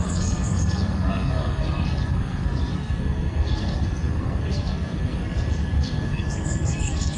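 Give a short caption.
Outdoor ambience.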